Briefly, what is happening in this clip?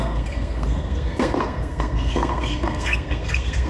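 A tennis ball struck by a racket.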